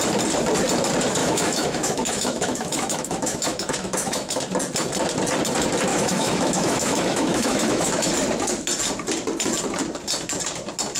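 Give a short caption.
Homemade percussion instruments played together: shakers made from water jugs, cups and tubes rattling, sticks striking a pan.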